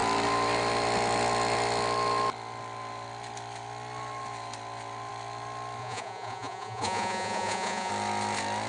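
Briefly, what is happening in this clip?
Propane-powered LEHR leaf blower/vacuum, a small four-stroke engine, starting and revving up to a steady whining run.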